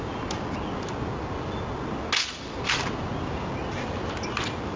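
Sharp clacks of a rifle being handled in a ceremonial drill inspection, the rifle slapped and snapped between gloved hands. There are three in all: the first, about two seconds in, is the loudest, the second follows half a second later, and a smaller one comes near the end.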